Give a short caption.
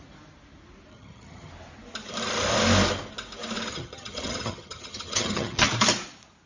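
Industrial flatbed sewing machine stitching three-layer Nomex race-suit fabric.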